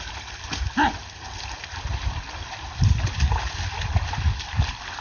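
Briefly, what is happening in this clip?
A pair of oxen dragging a wooden leveller through a flooded rice paddy: mud and water sloshing and splashing.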